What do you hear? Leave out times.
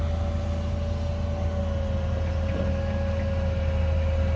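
Heavy diesel earthmoving machinery running under load: a deep engine rumble with a steady high whine that wavers slightly in pitch.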